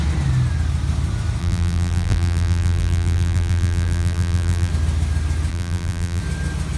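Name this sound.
truck engine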